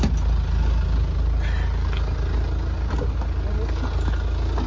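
Truck engine idling steadily, heard from inside the cab, with a few short knocks and clicks as people climb in and settle.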